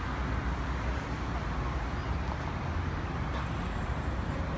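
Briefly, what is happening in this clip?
Steady road-traffic noise: a constant low rumble of vehicles with a hiss over it, at an even level throughout.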